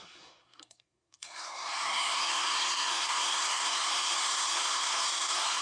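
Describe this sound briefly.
A few handling clicks.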